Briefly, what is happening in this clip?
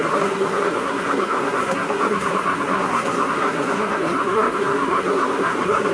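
N-scale model trains running on the layout: a steady whir from the motors with fine, rapid clicking from the wheels on the track.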